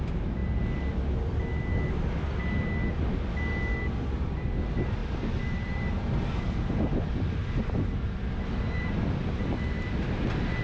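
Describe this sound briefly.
Diesel engines of a large excavator and dump trucks running steadily under load, with a vehicle reversing alarm beeping at an even pace over them and the odd sharp metallic knock.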